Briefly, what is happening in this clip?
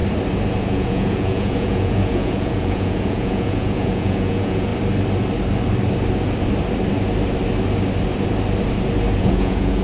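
Steady low mechanical hum with several held tones, unchanging throughout.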